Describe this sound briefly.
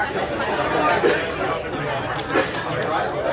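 Chatter of a seated audience: several people talking at once, no single voice standing out.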